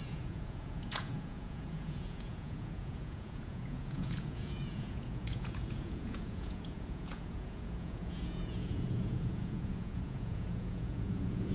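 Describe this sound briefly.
Continuous high-pitched insect chorus of crickets trilling without a break, over a low rumbling background, with a few faint ticks and short chirps scattered through it.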